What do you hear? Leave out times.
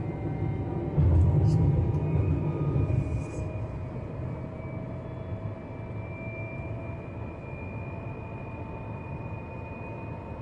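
Solaris Tramino tram running: a steady low rail rumble with the thin whine of its electric drive.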